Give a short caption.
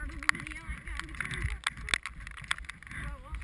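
Skis sliding over packed snow on a downhill run: a steady hiss with a low rumble and frequent sharp clicks and knocks, heard through a body-worn GoPro.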